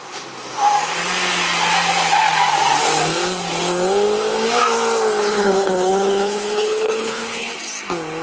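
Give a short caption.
Hill-climb race car's engine revving hard as it takes a hairpin bend and accelerates away uphill. Its pitch rises and falls through the bend.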